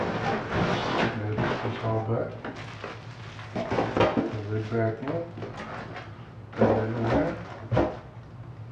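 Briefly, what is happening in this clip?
A plastic brewing bucket being handled in a cardboard shipping box: repeated knocks, scrapes and rustles of plastic against cardboard, with a low steady hum under it.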